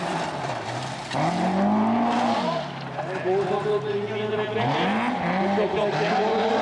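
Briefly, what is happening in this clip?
Race car engines run hard under load, their revs climbing and dropping again and again through gear changes and corners.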